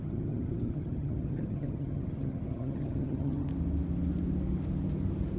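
Motor vehicle traffic: a steady low engine rumble with a droning tone that shifts a little higher about halfway through.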